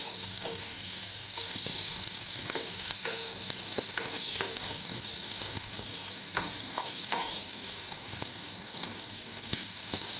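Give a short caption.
Sliced onions sizzling steadily in hot oil in a kadhai, being sautéed toward golden brown, while a wooden spatula stirring them scrapes and clicks against the pan now and then.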